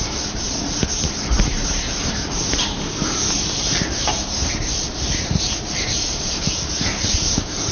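A board eraser wiped back and forth across a board, rubbing off marker writing in quick repeated strokes.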